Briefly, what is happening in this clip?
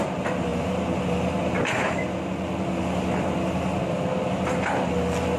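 Kobelco SK07 long-arm excavator's engine running steadily as the bucket cuts into a dirt slope. Four sharp clunks from the bucket and arm come at uneven intervals.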